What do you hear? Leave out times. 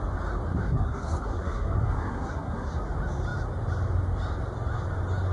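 A large flock of crows flying over at dusk, cawing continuously as many overlapping calls in a steady din. A few short knocks stand out over it.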